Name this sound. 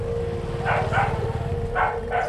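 dog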